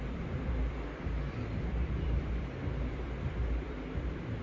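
Steady low rumble with a faint hiss of background noise, with no distinct knocks or clatter.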